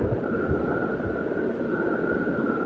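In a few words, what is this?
background noise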